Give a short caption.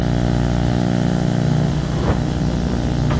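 Tumble dryer running: a steady mechanical hum and rumble with a few light, irregular knocks, like items tumbling in the drum.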